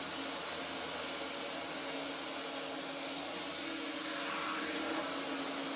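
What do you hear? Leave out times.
Philips SpeedPro Max cordless stick vacuum running on its highest (turbo) setting, working over carpet to pick up loose dry black tea.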